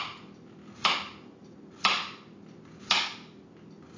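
Kitchen knife slicing through a zucchini onto a cutting board: four sharp chops about a second apart.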